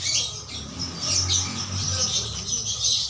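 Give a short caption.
Wet laundry being rubbed, squeezed and wrung by hand in a plastic tub of water, with birds chirping throughout.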